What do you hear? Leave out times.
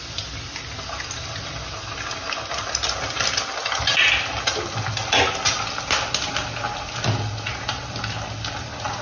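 Eggs being tapped open and dropped into a stainless-steel kadhai of frying onions, with a faint sizzle from the pan and a scatter of sharp taps and clicks of shell and utensils on the pan.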